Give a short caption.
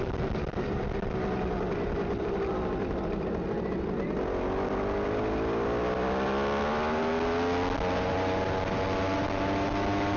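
Small gas engine of a motorized bicycle, geared with a 40-tooth rear sprocket, running under way.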